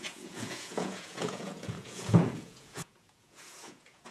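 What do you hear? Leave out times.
Particleboard cabinet panels being handled and knocked on the workbench.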